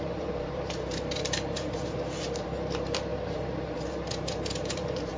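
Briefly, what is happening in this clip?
Scissors snipping and handling poly ribbon: a scattering of faint, irregular clicks over a steady low hum.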